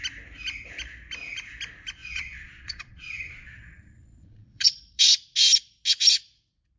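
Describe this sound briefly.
Black francolin calling.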